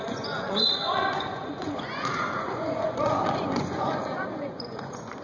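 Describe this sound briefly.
Basketball bouncing on a wooden gym floor during play, amid players' and bench voices in a large echoing hall.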